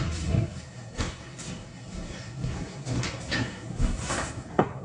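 Light knocks, clicks and rustling of a person getting up from a table and moving away, scattered one at a time over faint room noise.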